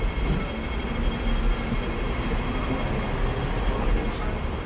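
Hong Kong double-decker electric tram running along its street track, heard on board: a steady rumble of wheels and rails.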